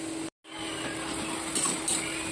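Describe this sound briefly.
A steel spatula scraping and knocking against a steel kadai as onion and spice masala is stirred and fried in oil on a low flame. Irregular clinks and scrapes over a steady hum.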